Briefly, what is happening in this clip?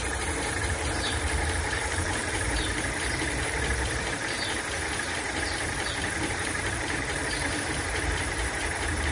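RKS MX7 electric bicycle's motor spinning the raised rear wheel at full throttle: a steady running hum with the bike vibrating on its stand, which makes it noisier than usual.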